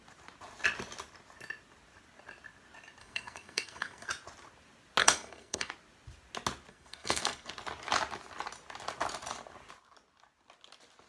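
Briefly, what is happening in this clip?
Pens, markers, scissors and other stationery clattering and knocking as they are rummaged out of a pencil case and set down on a desk, with rustling between the irregular clicks.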